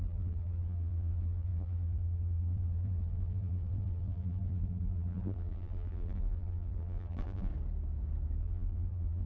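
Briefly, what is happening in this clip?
1957 Ford Thunderbird's V8 engine running as the car is driven, its note rising and falling several times as it speeds up and eases off, over steady road and wind noise.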